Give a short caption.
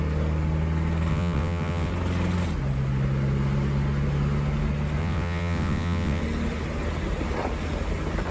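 2.8 L Duramax LWN four-cylinder turbodiesel with a DT44 turbo, heard from inside the cab, pulling hard at about half throttle as the truck speeds up onto a highway.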